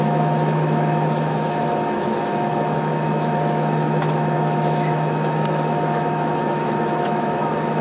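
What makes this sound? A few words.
airliner cabin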